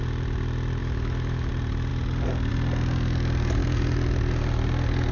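Ski-Doo snowmobile engine idling steadily.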